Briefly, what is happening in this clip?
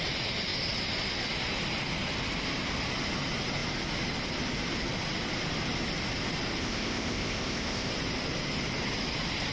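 Monsoon-swollen river in flood, muddy water rushing steadily with a constant hiss-like rush.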